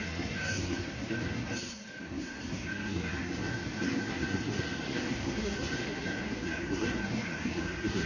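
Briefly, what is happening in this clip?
Double-stack intermodal container cars rolling past on steel rails: a steady rumble of wheels on track with scattered clicks, over a steady high-pitched wheel squeal.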